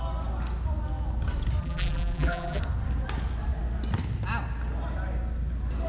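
Badminton rackets striking shuttlecocks in a gym hall, sharp irregular clicks from several courts, over distant voices and a steady low rumble.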